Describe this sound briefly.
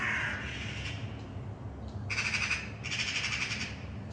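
Crows cawing harshly in short clusters of two or three caws, about ten in all, the territorial crows harassing other birds. A steady low drone runs underneath.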